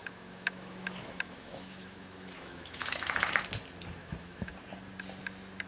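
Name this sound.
collar tag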